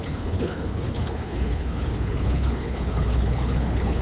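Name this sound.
car engine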